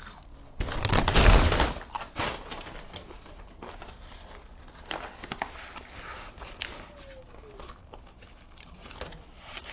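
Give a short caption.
Close-miked eating and handling sounds: chewing McDonald's fries, with the crinkle and scrape of the cardboard nugget box, paper fry carton and sauce packets being handled, and scattered small clicks.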